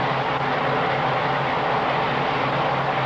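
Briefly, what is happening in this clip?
Loud, steady machinery noise with a low hum and no breaks.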